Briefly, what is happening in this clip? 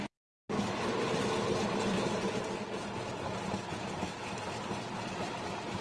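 Açaí pulping machine running steadily as it grinds açaí berries into pulp: a constant motor hum with a rattling clatter.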